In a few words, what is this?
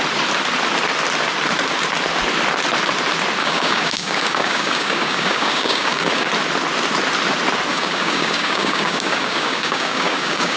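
rain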